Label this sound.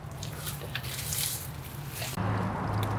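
handling noise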